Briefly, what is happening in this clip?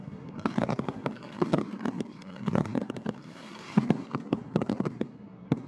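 Fireworks display: aerial shells and comets going off in rapid clusters of bangs and crackling.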